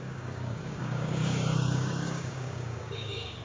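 A car passing close by, its engine sound swelling to a peak about two seconds in and then fading, with a brief high beep shortly after.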